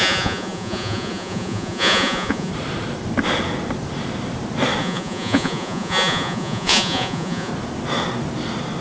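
A man breathing heavily in slow, uneven breaths, about one every one to two seconds. One sharp click near the end is the loudest sound.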